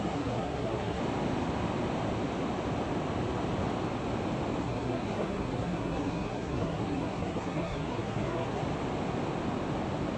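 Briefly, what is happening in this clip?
Steady rushing wind noise on the camera microphone of a motorcycle travelling at about 40 to 50 mph, with a faint engine hum and tyre noise underneath.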